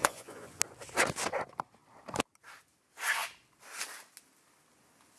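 Handling noise from a camera being picked up and repositioned: a string of sharp clicks and short scraping, rustling swishes, ending in a loud click about two seconds in. After that only two brief rustles break the quiet.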